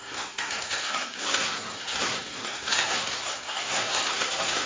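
Potato chips being crunched and chewed: a run of irregular, crackly crunches.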